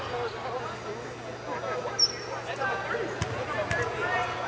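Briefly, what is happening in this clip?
A basketball bounced on a hardwood court at the free-throw line.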